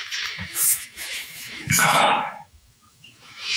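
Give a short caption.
A person's soft sighs and breaths.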